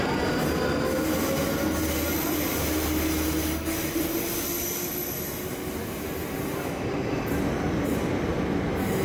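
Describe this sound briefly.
South Western Railway electric multiple-unit train running past close by: a steady rumble of wheels on rail.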